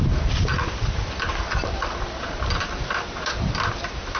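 Irregular metallic clicks, a few a second, from a wrench working the bolts at a concrete mixer's drum hub as they are tightened.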